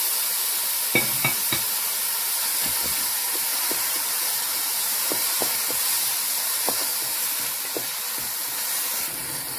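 Chopped tomatoes and onions sizzling in hot oil in a steel pan. A wooden spatula stirs them, knocking and scraping against the pan now and then. The sizzle eases slightly near the end.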